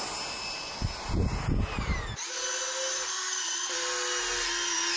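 A 90 mm electric ducted fan whining at a steady high pitch, with wind gusting on the microphone about a second in; the whine sags as the fan winds down. Then small electric landing-gear retract motors whine in several short runs.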